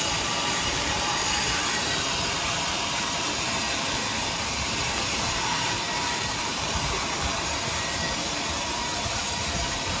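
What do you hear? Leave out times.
Band sawmill running steadily, its blade cutting a teak block on the carriage.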